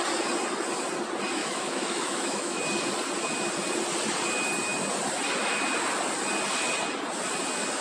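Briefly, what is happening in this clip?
A steady machine hum and hiss of running factory equipment, with changing rustles of plastic film as a metal shaft is worked into the core of a PE film roll.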